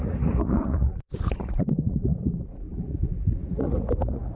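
Camera held underwater in a shallow stream: muffled rumbling and gurgling of flowing water, with scattered knocks and clicks from handling the camera. A brief dropout comes a little over a second in.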